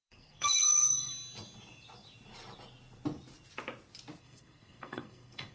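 A steel hand tool clangs sharply against metal about half a second in and rings for about a second, followed by several lighter knocks and clicks of spanner and socket bar on the lawn tractor's steering linkage.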